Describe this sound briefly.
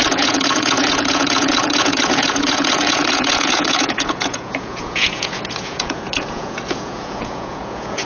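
Hand-cranked Singer Model 66K sewing machine stitching fabric.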